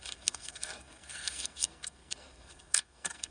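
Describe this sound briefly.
Small metallic clicks, taps and rattles of a small screwdriver working the screws of a resin printer's FEP film frame, with loose screws and the metal frame being handled on a workbench mat.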